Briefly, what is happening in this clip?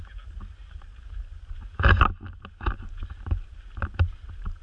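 Running footfalls on a rock and dirt trail, heard through a camera carried by a runner.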